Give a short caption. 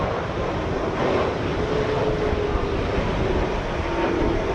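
Boeing 787-9 on final approach.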